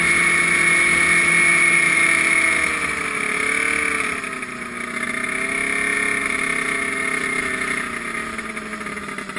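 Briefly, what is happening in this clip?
Engine of a riding lawn mower converted into a snow vehicle, running at a steady high speed through its upright exhaust stack.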